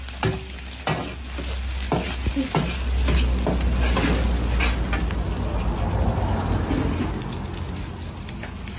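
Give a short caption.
A long metal ladle scraping and clanking against a large wok as diced mixed vegetables and meat are stir-fried, over a steady sizzle of hot oil.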